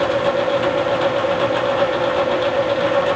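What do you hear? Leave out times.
Bridgeport vertical milling machine's spindle running with an end mill cutting a pocket in an aluminum block as the table feeds across. A steady hum with one strong, even tone that holds throughout.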